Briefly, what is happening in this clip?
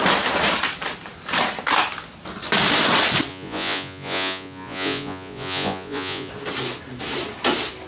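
Clattering and knocking of items being picked up, shifted and set down while a cluttered workshop is tidied, a steady run of small clunks and rattles with a few louder bangs.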